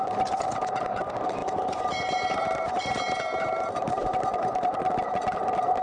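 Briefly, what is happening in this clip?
A steady, buzzing drone without pauses.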